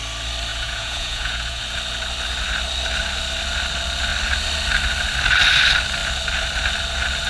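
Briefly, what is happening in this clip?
BMW R1200GS boxer-twin engine running at a steady riding pace, with tyre noise on a gravel track.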